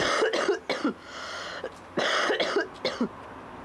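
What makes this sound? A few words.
cough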